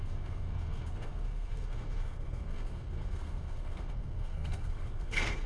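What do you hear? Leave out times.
A bus driving along a city street, its engine giving a steady low rumble.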